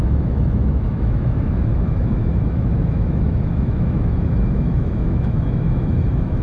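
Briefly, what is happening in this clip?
Cabin noise of a Tohoku Shinkansen train running on the line: a steady low rumble with a faint high tone over it.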